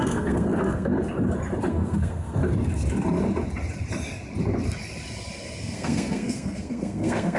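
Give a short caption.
Inside a moving Korail Line 1 resistance-controlled electric train car (the 1x70 set): running noise and wheels on rail.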